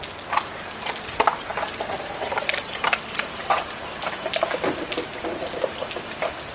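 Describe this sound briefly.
Heavy rain falling on a concrete rooftop: a steady hiss dotted with many sharp drop clicks.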